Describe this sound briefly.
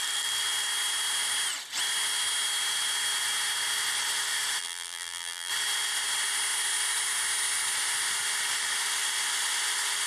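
DeWalt cordless drill spinning a homemade sanding drum, sandpaper wrapped on a dowel, inside the steel eye of an axe head: a steady motor whine over a sanding hiss.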